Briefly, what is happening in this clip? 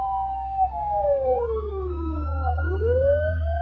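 Fire truck siren wailing, heard from inside the cab.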